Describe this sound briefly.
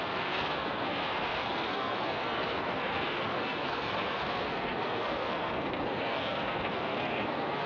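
Strong wind buffeting the camera microphone: a loud, steady rushing noise with no let-up.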